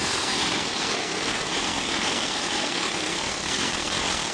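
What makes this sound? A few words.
motorcycle engine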